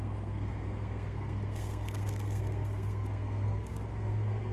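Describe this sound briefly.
A crane's engine running steadily.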